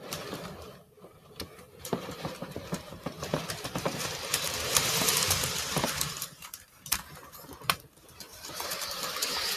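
HO scale model train rolling around a small loop of track, its wheels clicking and rattling on the rails with a steady rushing hiss, growing louder twice as the train comes past close by.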